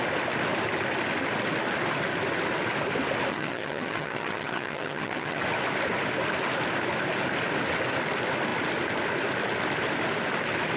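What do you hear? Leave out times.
A fainter steady rushing.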